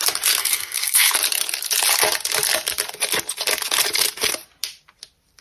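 Foil wrapper of a baseball card pack being torn open and crinkled in the hands, a dense crinkling that stops about two-thirds of the way through, followed by a few faint rustles.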